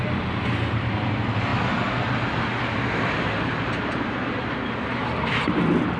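Steady background noise with a low, even hum, without speech, and a few faint clicks near the end.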